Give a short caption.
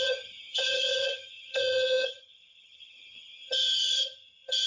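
Fire alarm system in alarm after a pull station is activated. A System Sensor HW-LF low-frequency sounder pulses a low tone in the three-pulse temporal-3 evacuation pattern.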